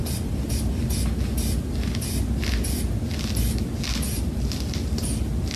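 Hand bulb of a manual blood-pressure cuff being squeezed over and over, a short airy puff with each squeeze at about two to three a second, as the cuff is pumped up on the arm.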